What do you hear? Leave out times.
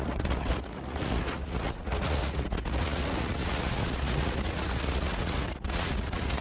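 Loud, steady rush of freefall wind buffeting a skydiver's camera microphone as the parachute deploys.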